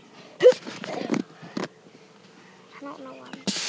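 Handling noise on a phone's microphone as it is moved about inside a car: a sharp knock a little under half a second in, scraping and rustling, and a loud rustle near the end, with a brief snatch of voice.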